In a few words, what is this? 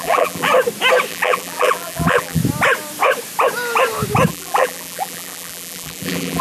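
dog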